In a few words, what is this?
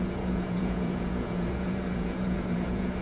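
machine hum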